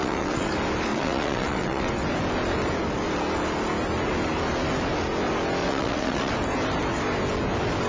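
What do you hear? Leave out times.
Dirt bike engine running under way on a trail, heard close up at a helmet-mounted microphone, its note rising and falling as the throttle is worked.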